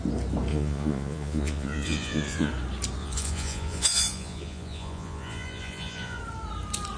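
A cat meowing twice, two long drawn-out meows that fall in pitch, with a sharp clink of chopsticks against a bowl between them.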